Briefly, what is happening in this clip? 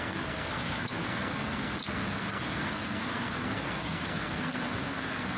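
Steady rain falling, an even hiss, with a dozen or so short, sharp high ticks at irregular intervals.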